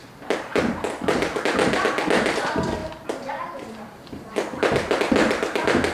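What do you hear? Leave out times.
Two jump ropes slapping the floor in a fast, dense stream of ticks as two children do speed double-unders. The ticking breaks off briefly several times when a jumper misses and restarts.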